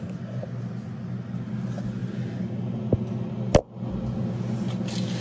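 Steady low hum with camera-handling noise as the phone camera is moved on the kitchen counter, and a sharp knock about three and a half seconds in.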